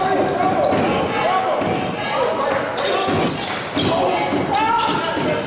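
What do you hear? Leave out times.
Basketball game sounds in a gym: a ball bouncing on the hardwood court among players' shouts and spectators' voices, echoing in the hall.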